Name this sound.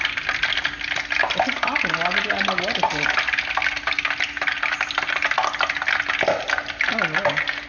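frying oil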